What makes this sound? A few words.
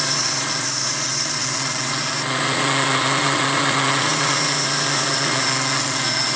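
rotary tool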